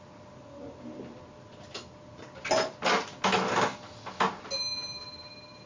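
A run of knocks and clatter in a train's driver cab, then a single bell-like chime about four and a half seconds in that rings and fades out over about two seconds.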